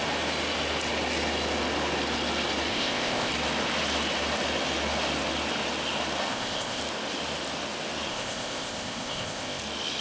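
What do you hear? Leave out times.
Sundarban Express passenger coaches rolling past on the track in heavy rain.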